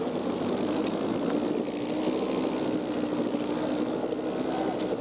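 ATV engine running hard at steady high revs while climbing a steep hill, tires spinning. It breaks off right at the end.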